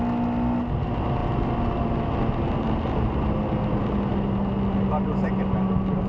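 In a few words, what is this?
car engine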